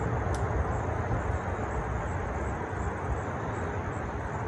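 Steady high insect chirring with low background rumble, no other event.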